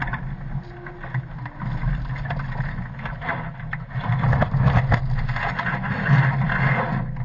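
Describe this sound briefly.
Sailing catamaran under way, heard from a mast-mounted camera: steady rushing of wind and water, with scattered knocks and rattles from the rig.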